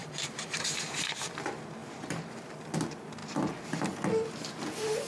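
Scattered soft knocks and rustles in a small room, with two brief faint murmurs near the end.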